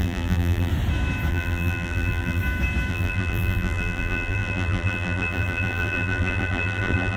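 Low rumble of a heavy, rock-loaded Florida East Coast Railway freight train rolling past and away from the crossing. A steady high ringing tone comes in about half a second in and holds until just before the end.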